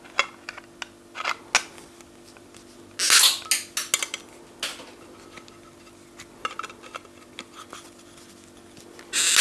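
Side-cutting pliers snipping the protruding shanks off small rivets push-fitted through a brass panel: a sharp snap about three seconds in and another near the end, with lighter clicks of the cutters between.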